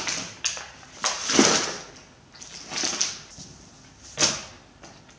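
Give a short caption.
Snack packaging and a cardboard box rustling and crinkling in irregular bursts as they are handled and tidied away.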